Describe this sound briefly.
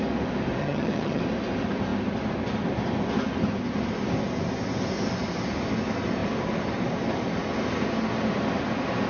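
Class 31 diesel locomotive with its English Electric V12 engine hauling a test train through a station.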